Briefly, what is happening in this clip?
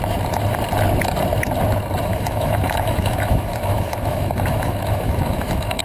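Mountain bike rolling fast over a dirt road, heard through a bike-mounted camera: steady wind rush on the microphone with a constant rattle and crunch of tyres and frame over the rough ground.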